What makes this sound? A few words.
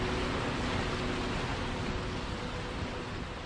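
river rapids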